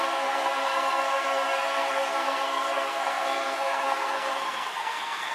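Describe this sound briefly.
Men's barbershop chorus singing a cappella: after a brief cut-off.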